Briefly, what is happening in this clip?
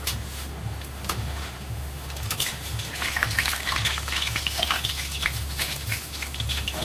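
Battered yam slices sizzling and crackling as they deep-fry in hot oil in a kadai, with a steel spatula clinking and scraping against the pan as they are turned.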